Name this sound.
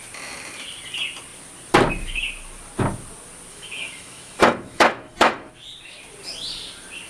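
hammer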